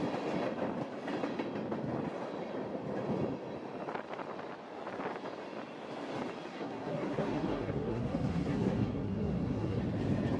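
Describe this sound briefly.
A train passing close by.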